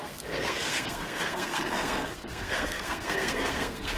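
Damp fishing groundbait being worked by hand, a repeated rubbing and rustling of the crumbly mix.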